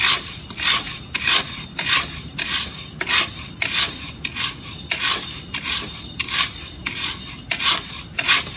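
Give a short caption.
Wooden spoon stirring about 250 g of coffee beans as they are pan-roasted in a round cast iron pan.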